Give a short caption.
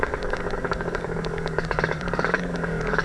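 Lambretta scooter's Casa Performance SSR265 two-stroke engine on the move.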